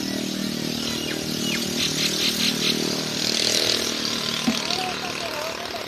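An engine running steadily with a low hum, with a sharp knock about four and a half seconds in.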